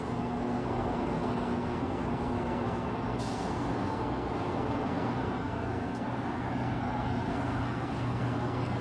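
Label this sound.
train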